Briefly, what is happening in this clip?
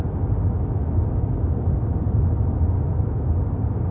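A car being driven: a steady low rumble of engine and road noise, with no marked changes.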